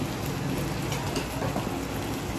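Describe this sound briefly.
Onion-tomato masala sizzling softly in a nonstick kadhai, with a few light clicks of a silicone spatula against the pan.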